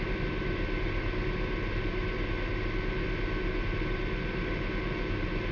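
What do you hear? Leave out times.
Honda Pioneer 1000 side-by-side's parallel-twin engine idling steadily while the machine stands still.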